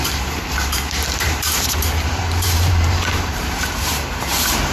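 Low rumble of a handheld phone microphone carried at a walk, swelling briefly around the middle, with a few scattered light taps, like footsteps on a tiled floor.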